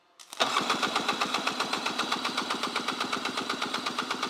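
1999 Polaris SLH 700 two-stroke twin engine being cranked over for a compression test on its PTO-side cylinder: a rapid, even chuffing of about seven or eight beats a second, starting about half a second in.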